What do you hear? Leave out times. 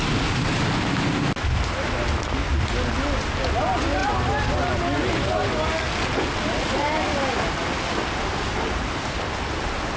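Rain and running floodwater: a steady hiss.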